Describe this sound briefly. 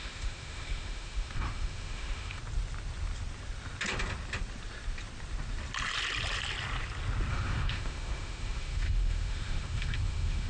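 Water sloshing and splashing against the side of a small aluminium boat over a low steady rumble.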